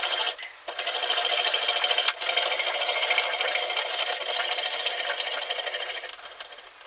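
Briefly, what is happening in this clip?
A fine-bladed hand frame saw cutting a metal plate in rapid, sped-up strokes.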